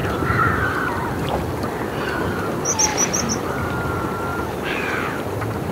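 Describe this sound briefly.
Rural outdoor ambience: scattered bird calls and short high chirps over a steady background hiss.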